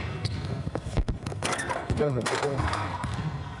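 Basketball bouncing on a hardwood gym floor as a player dribbles: a series of sharp bounces at an uneven pace, with a voice heard briefly about halfway through.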